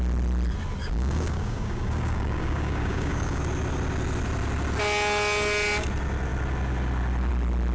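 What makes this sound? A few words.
truck horn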